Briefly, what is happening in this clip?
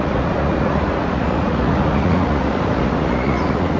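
Steady outdoor background rumble and hiss, like distant road traffic, with no distinct events.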